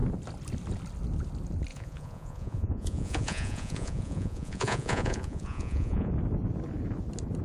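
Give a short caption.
Water sloshing as a hooked channel catfish is netted beside a boat.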